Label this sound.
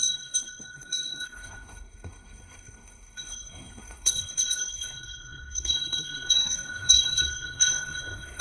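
cowbell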